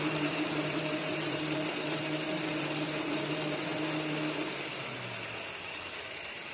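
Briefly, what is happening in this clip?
Rolls-Royce Merlin 25 V12 with its cylinder heads off, motored over by an electric drive rather than running on fuel. A steady mechanical whine starts abruptly and quickly comes up to speed. It holds steady.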